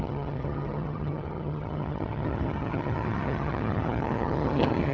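Cars driving over a level crossing: engines running, with tyre noise growing louder as an SUV approaches, and two sharp knocks near the end.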